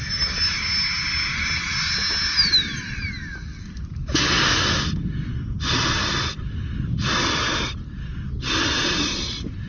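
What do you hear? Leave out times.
A small battery air pump runs with a steady whine while inflating a Flextail Zero Pillow.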